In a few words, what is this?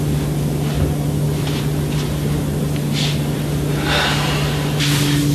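water tap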